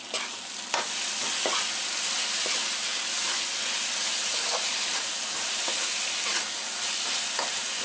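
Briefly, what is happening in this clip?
Curry paste of onions, scallions and tomato sizzling as it fries in a pan, with a spoon stirring it and now and then scraping and tapping the pan.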